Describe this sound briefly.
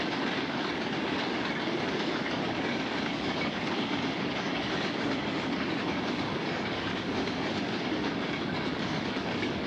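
A long mixed freight train rolling steadily past at speed: the continuous rumble and rattle of its hopper, tank and lumber cars' wheels on the rails.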